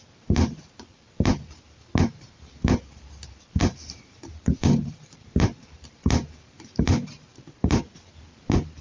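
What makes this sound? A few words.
punch needle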